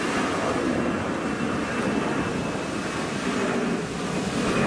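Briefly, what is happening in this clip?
Airbus A320 jet engines at climb power after takeoff: steady jet noise with a faint high whine that slowly falls in pitch as the airliner flies away.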